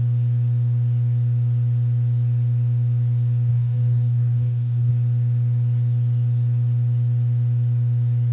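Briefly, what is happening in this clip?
Steady low electrical hum with a stack of overtones. It holds one unchanging pitch and level throughout.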